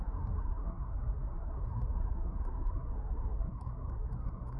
Tallinn, Baltijaam platiform electrical conduit - Tallinn, Baltijaam platiform electrical conduit (recorded w/ kessu karu)
hidden sounds, plastic scraps blowing against an electrical conduit on a platform pole at Tallinns main train station.
Tallinn, Estonia, 20 April 2011